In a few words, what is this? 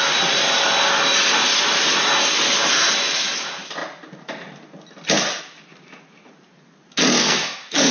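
electric motor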